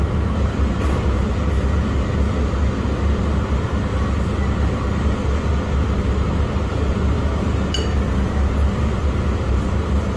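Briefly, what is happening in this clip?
Steady low hum and rumble of indoor background noise, with a few faint clicks or clinks.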